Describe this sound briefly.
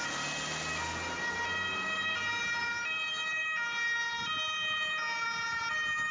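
Two-tone emergency siren (German Martinshorn) of a Red Cross command car, stepping back and forth between its high and low notes.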